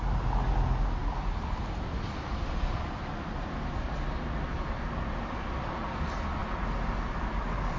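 Steady outdoor street ambience with a low rumble, starting suddenly just after the beginning.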